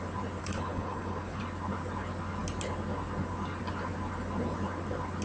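Steady low electrical hum and hiss of a desk microphone's background noise, with a few faint clicks: one about a second in, a pair near the middle, and a pair near the end.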